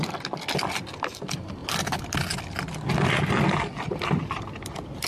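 Hands handling a clear plastic tackle box on a truck's textured plastic bed liner: rubbing and scraping with scattered light clicks and taps of plastic.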